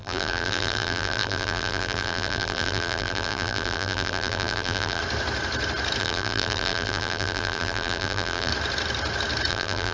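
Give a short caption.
Electric sewing machine running steadily as it sews an appliqué stitch around a fabric shape, with a constant whine over the stitching.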